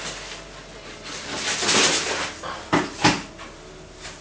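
Cardboard shoe box being pushed aside and set down: a scraping rustle swells about two seconds in, then two sharp knocks follow close together.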